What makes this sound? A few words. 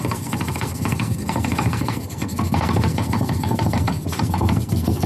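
sandpaper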